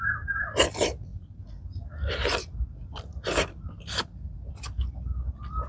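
Close-up eating sounds: about six sharp, wet slurps and lip-smacks, a second or so apart and loudest about a second in, as a man sucks soup-soaked straw mushrooms and rice from his fingers.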